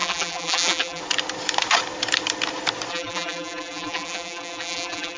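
Handling noise of a handheld camera being moved: scattered small clicks and knocks, most of them in the first half, over a steady faint hum.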